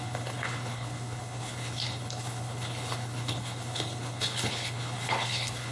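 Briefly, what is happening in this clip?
A knife working through a raw whole chicken on a plastic cutting board: scattered small clicks and taps as the blade meets the board and the joints.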